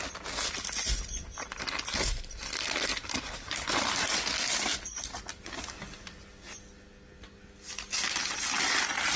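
Hands handling a photo card and a folded embroidered suit on a table: rustling with sharp clicks and taps, one louder knock about two seconds in, then a quiet pause before the rustling resumes near the end.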